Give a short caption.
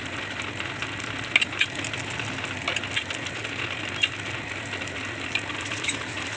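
Beaten egg mix frying in hot oil in the cavities of a paniyaram pan: a steady sizzle with scattered sharp crackles.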